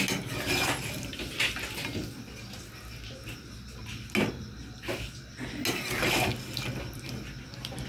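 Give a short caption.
Steel spatula scraping and knocking against a metal wok as chicken curry in thick gravy is stirred, with several sharp clinks.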